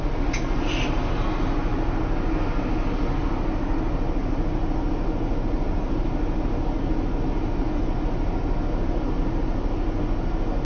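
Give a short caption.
Keihan city bus under way, heard from inside the cabin.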